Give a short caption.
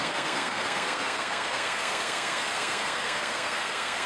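Small waves washing onto a beach.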